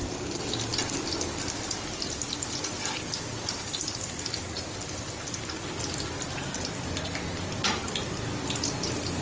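Malpua batter deep-frying in hot ghee in an aluminium pan: a steady sizzle of fine, dense crackles, with one sharper tap about seven and a half seconds in.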